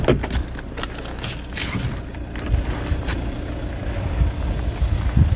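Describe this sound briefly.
Low wind rumble on the microphone.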